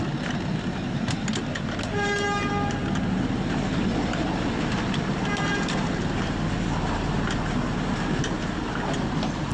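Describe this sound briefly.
7¼-inch gauge miniature train running along the track: a steady rumble with scattered clicks and knocks from the wheels on the rails.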